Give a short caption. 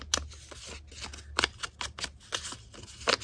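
Ink dauber dabbed and rubbed along the edges of a paper scrap to ink them green: a run of quick, irregular scratchy taps and scuffs.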